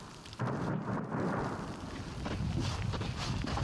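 Distant explosions from an AGS automatic grenade launcher firing: a sudden bang at the start, more dull bangs about half a second in and again near the end, over a continuous rolling rumble.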